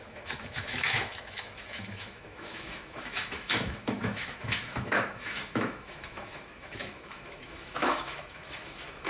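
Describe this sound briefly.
A series of separate clicks, knocks and rustles from keys and a front door being unlocked and opened.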